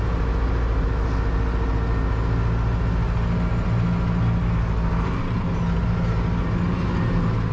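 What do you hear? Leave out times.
Zetor 7341 Super Turbo tractor's turbocharged diesel engine running steadily while ploughing.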